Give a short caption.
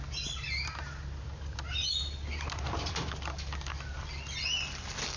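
Short, high-pitched bird chirps in several small clusters, over the sounds of a camera being handled on a fabric barbecue cover.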